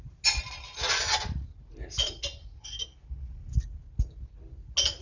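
Dishes and utensils being handled in a kitchen: a few short clinks and knocks, some ringing briefly, with a short rustling noise about half a second in.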